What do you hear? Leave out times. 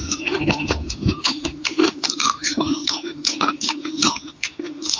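Close-miked chewing and crunching.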